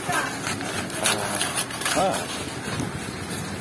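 Steady low rumble of riding along a street, with people's voices nearby; one short voiced call about halfway through.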